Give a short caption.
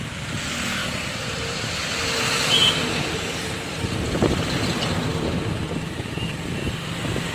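Road noise from riding a motorcycle across a road overbridge.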